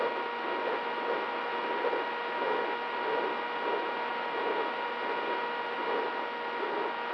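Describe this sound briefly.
Brushless electric motor (DYS Fire 2206 2300KV) spinning the propeller of an FPV flying wing, heard from the on-board camera.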